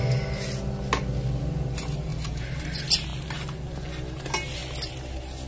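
Small clicks and taps of puja items being handled on a stainless steel plate and bowls, the sharpest click about three seconds in, over faint steady tones.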